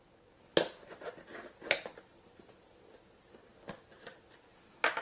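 Cardboard shipping box being cut and pulled open with a kitchen knife: four separate sharp cracks of cardboard and packing tape, the loudest about half a second in.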